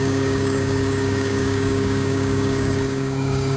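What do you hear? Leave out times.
Jewellery bangle-cutting machine running steadily, its motor and spindle giving a constant hum with a whir, with a gold bangle spinning on the chuck.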